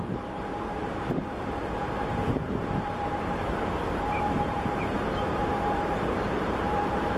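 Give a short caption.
Steady rumble and hum of ship machinery from the passing container ship COSCO Denmark and its attending tug, with a thin steady whine on top.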